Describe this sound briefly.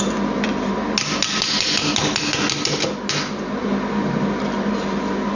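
Sharp metallic clicks and taps as the laser-cut brass sheet and its hold-down magnets are handled and pendants are pushed out of the sheet.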